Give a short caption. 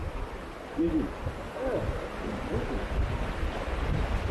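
Steady rushing of a forest stream, with low thumps of footsteps and camera handling on a dirt trail.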